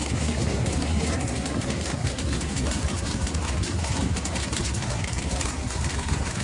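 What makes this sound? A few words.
car engine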